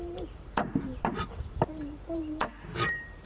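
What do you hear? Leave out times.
Knife chopping on a wooden chopping block: a handful of sharp, irregularly spaced knocks, with a faint wavering whine between them.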